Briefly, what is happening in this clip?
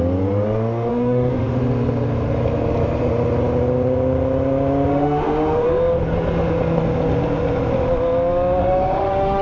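Sport motorcycle engine heard from the rider's seat, accelerating through the gears. Its pitch climbs in long sweeps and drops sharply at each shift.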